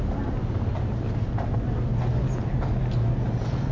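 Footsteps of people walking on a concrete sidewalk over a steady low hum of city street noise.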